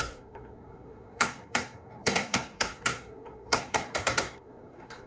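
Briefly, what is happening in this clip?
Front-panel switches of a Tektronix 465B oscilloscope clicking as the controls are turned and flipped.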